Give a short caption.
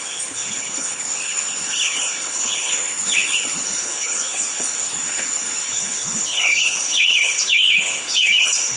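Outdoor wildlife ambience: a steady high-pitched insect drone.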